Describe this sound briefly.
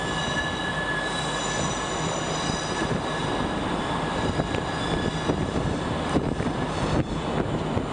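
A train's steady rumble and hum.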